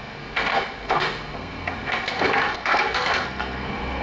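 Scattered light metallic clicks and clinks of a hand wrench working the motorcycle floorboard's mounting bolts, with a quick run of ticks about three seconds in.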